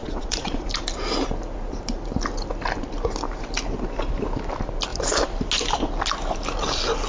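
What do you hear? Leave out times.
Close-miked chewing of abalone in spicy sauce, with wet mouth clicks and smacking.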